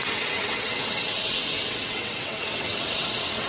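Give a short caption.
Filament extrusion line running.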